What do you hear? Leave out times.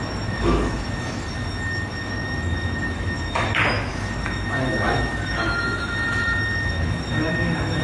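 Billiard hall room sound: a low background of distant voices and a faint steady high tone, broken by a few sharp clicks.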